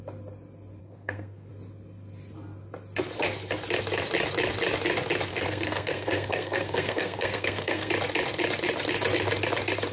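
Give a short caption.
Wire whisk beating egg-and-milk batter hard in a plastic bowl.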